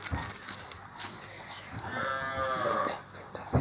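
A cow mooing once, a long call of about a second a little past the middle. A sharp knock near the end.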